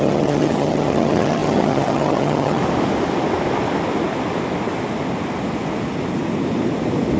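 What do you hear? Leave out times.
Heavy surf breaking and washing up a stony cobble beach.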